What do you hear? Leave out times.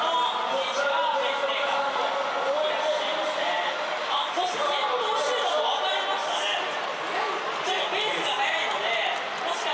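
Indistinct voices of people talking in a stadium, several overlapping at once with no clear words, at a steady level.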